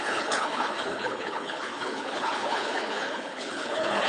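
Theatre audience laughing. It eases off a little, then swells again about three and a half seconds in.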